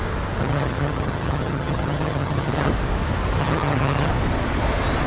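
Wind rumble on a bicycle-mounted dashcam's microphone while riding, mixed with road traffic noise; a steady low rumble that grows slightly louder near the end.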